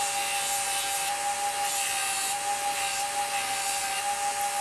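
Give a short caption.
Belt grinder running with a steel test piece held against the abrasive belt over a homemade curved S-grind platen, a steady rubbing hiss of grinding.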